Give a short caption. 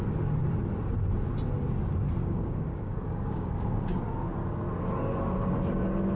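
Volkswagen Golf GTI TCR's turbocharged 2.0-litre four-cylinder heard from inside the cabin at speed over road and wind noise.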